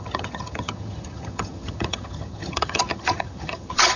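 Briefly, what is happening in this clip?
Irregular small clicks, taps and rattles of plastic dishwasher pump parts, a rubber hose and a metal hose clip being handled and fitted with pliers. A few knocks are louder.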